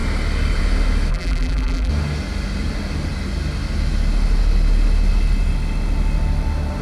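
A man's slow, deep breathing through the nose, with the soft throaty hiss of Ujjayi breath, over a steady low rumble.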